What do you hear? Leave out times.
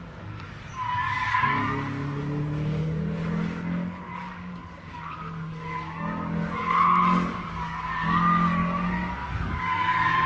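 First-generation Mini Cooper on an autocross run: the engine revs up and falls off between corners while the tyres squeal in repeated bursts through the turns.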